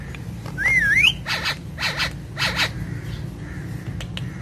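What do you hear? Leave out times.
Ring-necked parakeets calling: a run of short squawks that arch up and down in pitch.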